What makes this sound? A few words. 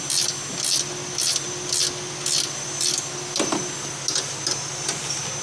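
ratchet wrench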